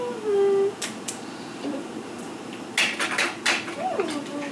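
Small plastic toys clicking and clattering as they are handled and knocked together, with a cluster of clicks about two and a half seconds in. A child's soft wordless vocalizing rises and falls in pitch between the clicks.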